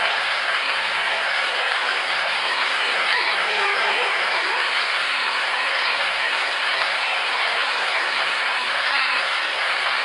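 Steady rushing hiss of air and cabin noise on an Airbus A321neo flight deck in the climb, with a faint low hum that grows a little louder for a couple of seconds about two and a half seconds in.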